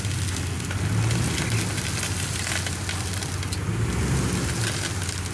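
A vehicle engine running steadily at low revs while a car is pulled forward, with scattered crackling clicks over it.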